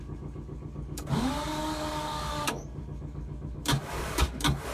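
Sawmill setworks motor spinning up with a rising whine, running about a second and a half and stopping, followed by several sharp clanks from the mechanism, over a low steady hum.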